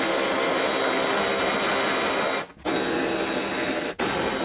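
Power tool running steadily in three runs with short pauses between them, spinning off the top nuts of a 2008 Toyota Highlander's rear strut.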